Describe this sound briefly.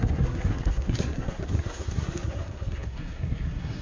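Wind buffeting a chest-mounted GoPro's microphone while a 2015 Cannondale Jekyll 4 mountain bike rolls down a rocky dirt trail, its tyres crunching over gravel and the bike rattling. The noise is steady and heavy, with a constant crackle of small knocks.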